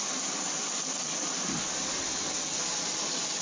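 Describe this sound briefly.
Beef burger patties sizzling in a frying pan over a gas flame, a steady hiss.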